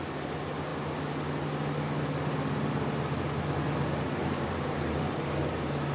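Steady low mechanical hum over an even hiss.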